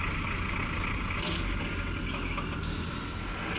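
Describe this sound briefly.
Heavy vehicle's engine running low and steady after coming off higher revs.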